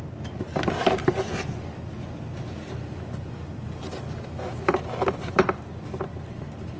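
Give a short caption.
Handling noise.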